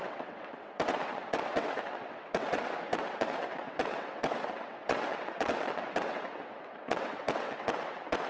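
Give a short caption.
Fireworks display.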